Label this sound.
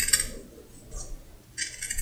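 scissors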